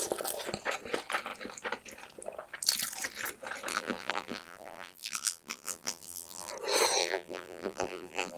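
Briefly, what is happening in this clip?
Close-miked chewing and wet mouth sounds of a person eating rice and Spam kimchi-jjim (braised kimchi stew), a dense uneven run of small clicks.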